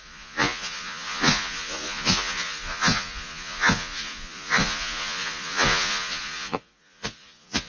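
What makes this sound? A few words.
wood chopping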